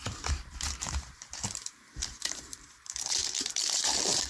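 Foil wrapper of a MetaZoo Topps Chrome booster pack rustling in the hands with small clicks as it comes out of the box, then crinkling loudly as it is torn open about three seconds in.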